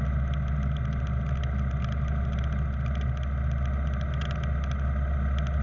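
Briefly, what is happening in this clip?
Motorcycle riding at steady road speed: the engine runs under a constant rush of wind.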